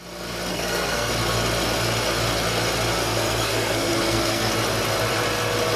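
Bench grinder motor running steadily, its wheel spinning free with nothing against it: a constant hum and whir that fades in at the start.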